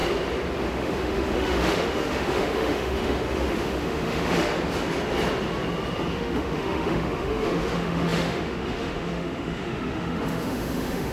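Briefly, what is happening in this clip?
R211A New York City subway train pulling out of an underground station.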